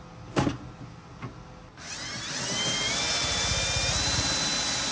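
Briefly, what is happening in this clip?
A few sharp knocks.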